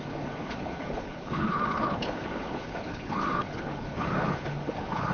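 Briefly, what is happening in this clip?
Wind on the microphone and water rushing along the hull of a sailboat under sail, with a few short pitched sounds over it.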